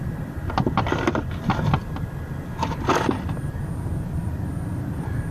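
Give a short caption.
Vehicle engine idling with a steady low hum.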